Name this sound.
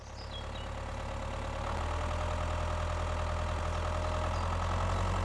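tractor engine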